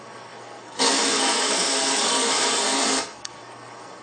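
A loud burst of hiss with a faint hum in it, lasting about two seconds and starting and stopping abruptly.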